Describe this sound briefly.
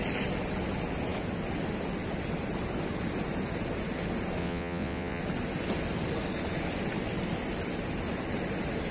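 Steady rush of a fast river current pouring out below a weir's gates, an even roar of water with no break.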